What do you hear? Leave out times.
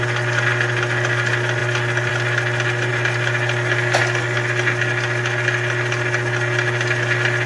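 South Bend 9A lathe running under motor power in back gear, its change-gear train with the metric transposing gears meshing: a steady hum with a constant whine, running smoothly.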